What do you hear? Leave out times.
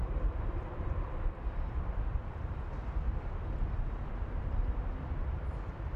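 Boeing 747 taxiing with its four jet engines at idle: a steady rumble with a faint even hum above it, swelling and easing a little.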